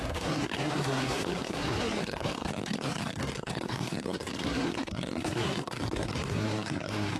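Supercharged 2007 Chevy Cobalt SS 2.0-litre four-cylinder engine pulling hard under full throttle, with heavy road and wind noise.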